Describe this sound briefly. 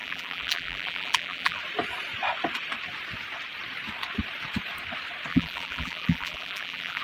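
Eating sounds of a person chewing food by hand, with scattered wet clicks and smacks and a few soft low thuds of chewing, over a steady background hiss.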